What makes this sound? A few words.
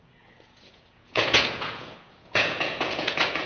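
paintball gun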